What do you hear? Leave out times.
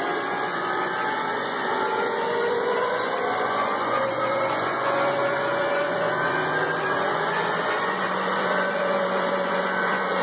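Honeywell AGT1500 gas turbine of an M1 Abrams tank starting up.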